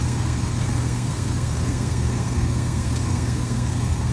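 Steady hum and hiss of a Korean barbecue table: the overhead grill exhaust hood running while sliced beef sizzles on the hot tabletop grill.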